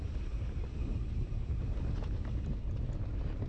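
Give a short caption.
Wind buffeting the microphone of a mountain bike rider descending a rough dirt trail, with steady tyre rumble and occasional knocks and rattles from the bike over the ground.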